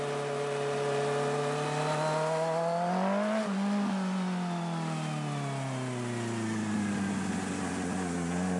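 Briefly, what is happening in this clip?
Engine running continuously, its pitch rising and falling smoothly several times as it speeds up and slows down, with a steady lower tone underneath.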